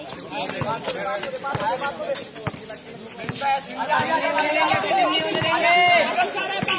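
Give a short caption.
Basketball players shouting and calling to each other across an outdoor concrete court, with running footsteps and scattered thuds of the ball being dribbled.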